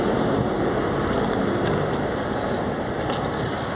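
Steady street noise: a low rumble of road traffic that eases slightly towards the end.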